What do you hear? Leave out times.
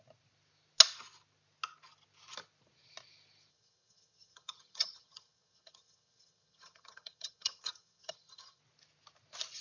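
Paper and craft materials handled on a work table: scattered light taps and rustles.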